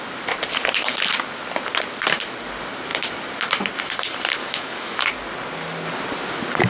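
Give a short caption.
Irregular crinkling and sharp light clicks of plastic packaging being handled and set down on a table.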